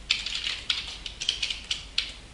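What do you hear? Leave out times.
Computer keyboard typing.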